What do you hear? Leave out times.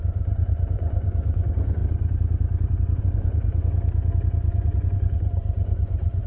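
Royal Enfield Continental GT650's 648 cc parallel-twin engine running at low speed, a steady, even low pulse.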